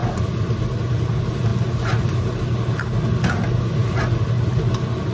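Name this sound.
ladle and wok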